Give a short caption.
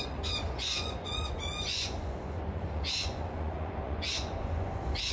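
Parrots screeching.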